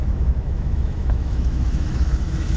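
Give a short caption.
Steady low rumble of a vehicle running.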